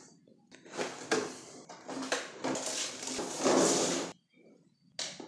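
Stiff clear plastic packaging tray crackling and rattling in a few bursts of handling as the radio transmitter is taken out of it. The loudest burst is about three and a half seconds in, and a short one follows near the end.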